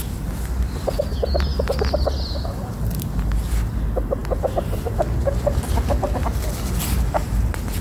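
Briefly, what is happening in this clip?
Chickens clucking in three runs of quick, rapid clucks, with short pauses between.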